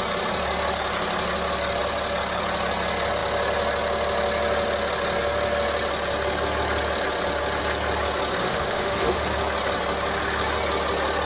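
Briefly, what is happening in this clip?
DAF 575 six-cylinder marine diesel cold-started.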